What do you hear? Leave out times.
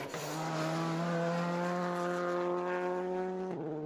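Rally car engine running hard as the car passes on a dirt stage.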